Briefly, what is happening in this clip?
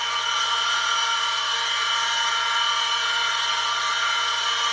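Oil film-strength friction test rig: an electric motor switches on and spins a steel shaft against an oil-lubricated metal test sample loaded by a 1 kg weighted lever. The metal-on-metal contact gives a loud, steady, high-pitched screech over the motor's low hum, unchanging for as long as the rig runs.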